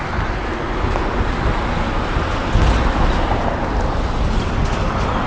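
Wind buffeting the microphone outdoors: a steady low rumble with hiss and no clear pitch, a little louder about two and a half seconds in.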